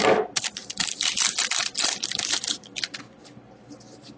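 Foil hockey-card pack crinkling and crackling as it is cut open and the cards are pulled out: a dense run of sharp crackles and snaps for about three seconds, then only a few faint clicks.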